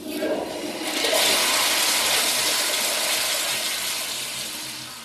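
Toilet flushing: a loud rush of water that builds quickly, stays strong for a couple of seconds, then fades as the bowl refills.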